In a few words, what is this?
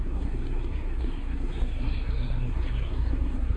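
boat engine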